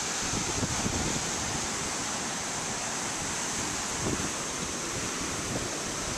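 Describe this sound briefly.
Heavy ocean surf breaking over rocks, a steady roar of whitewater, mixed with wind buffeting the camcorder's microphone.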